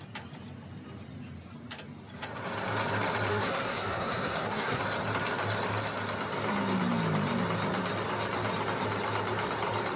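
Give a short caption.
A few light clicks.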